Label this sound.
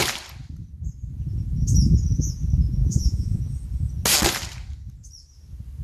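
rifle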